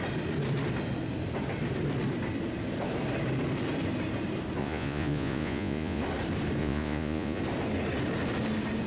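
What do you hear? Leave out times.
Norfolk Southern GE ES40DC diesel locomotive passing with its engine running loud and low.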